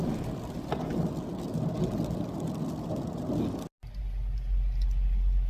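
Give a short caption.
Car driving on a wet road in rain, heard from inside the cabin as a steady noise of tyres and rain.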